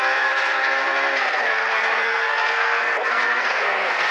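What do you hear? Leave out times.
Lada Samara (VAZ 2108) rally car's four-cylinder engine driven hard, heard inside the cabin over loud road noise; the engine note climbs and drops back at gear changes.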